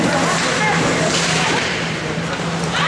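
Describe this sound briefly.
Ice hockey rink ambience: indistinct chatter from spectators in the stands, with skates scraping on the ice in short bursts and a steady low hum in the background.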